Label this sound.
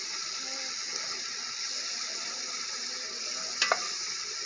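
frying onions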